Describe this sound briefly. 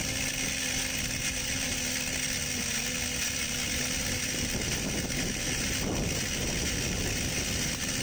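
Microduct fiber cable blowing machine running: a steady mechanical drone with a strong hiss and a faint hum that comes and goes.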